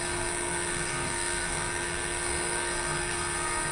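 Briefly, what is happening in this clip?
Steady electrical mains hum on the recording: a constant buzz with many evenly spaced overtones and hiss on top, unchanging throughout.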